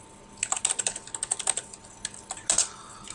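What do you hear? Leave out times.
Typing on a computer keyboard.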